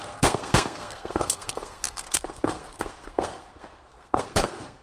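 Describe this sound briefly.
Pistol fired in a rapid string.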